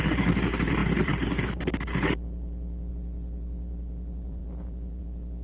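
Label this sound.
static and drone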